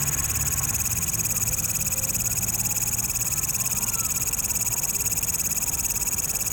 Taipei EXPO Park, Taiwan - Night in the park
Night in the park, Insects, Traffic Sound, People walking in the park
Please turn up the volume a little
Zoom H6, M/S
17 February 2014, 20:13